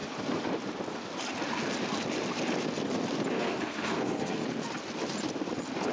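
Dog sled running over snow: a steady, crackling hiss from the runners scraping and crunching across the snow surface, with wind buffeting the microphone.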